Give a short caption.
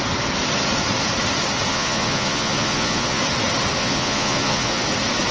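Steady rushing of flowing water.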